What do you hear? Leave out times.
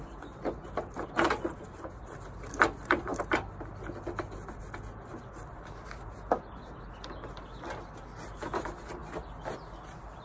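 Rough rocks clacking and knocking against one another as they are set by hand, one at a time, into a wire-mesh gabion cage. The knocks are irregular.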